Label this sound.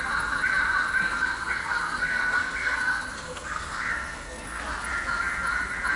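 animal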